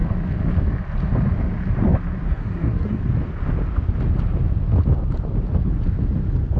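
Wind buffeting the microphone of a camera on a moving bicycle: a low, unsteady rush with no distinct events.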